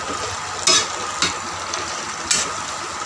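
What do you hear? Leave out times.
Steel spatula stirring a pan of potato and fenugreek-leaf (methi) vegetable, scraping against the pan in about six sharp strokes over a steady sizzle.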